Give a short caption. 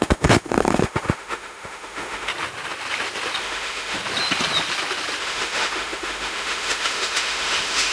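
Steady rush of a shallow rocky stream.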